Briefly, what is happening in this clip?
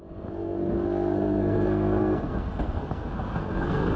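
DKW RT 125/2 motorcycle's single-cylinder two-stroke engine running under way, first at steady revs with the pitch sagging slightly.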